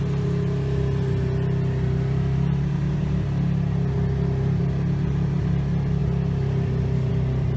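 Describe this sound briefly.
Engine of the off-road vehicle carrying the camera running steadily at low speed, heard from inside the vehicle as a loud, even drone.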